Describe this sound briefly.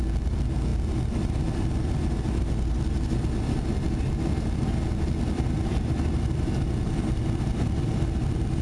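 Boeing 747 in flight heard from inside the cabin: a steady low rumble of engines and airflow that holds at one level throughout.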